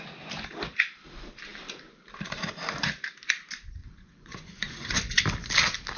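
Irregular handling noises: rustling and scraping with scattered light clicks and knocks.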